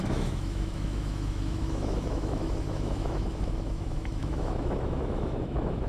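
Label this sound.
aircraft engine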